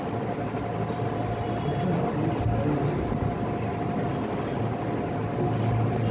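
Steady droning background hum with a thin constant tone running through it and a few faint knocks, typical of a room machine such as a fan or air conditioner.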